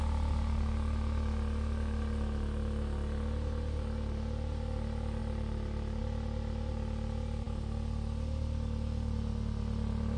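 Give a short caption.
VW Golf R's turbocharged 2.0-litre four-cylinder idling steadily through a newly fitted AWE SwitchPath stainless catback exhaust, shortly after a cold start, with a deep, bass-heavy note.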